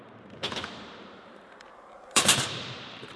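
Skateboard wheels rolling on the ramp and concrete floor, with a sharp clack about half a second in. Loud slaps and clatter about two seconds in and again near the end as the board pops up, flips away from her feet and lands on the floor: a missed fakie shove-it.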